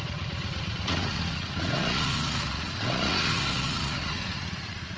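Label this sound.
motorcycle engine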